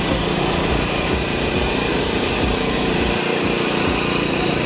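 An engine running steadily at idle, with wind buffeting the microphone in irregular low thumps.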